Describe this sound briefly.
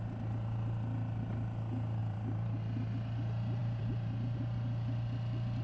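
Honda four-stroke outboard motor running steadily at slow trolling speed, a constant low hum.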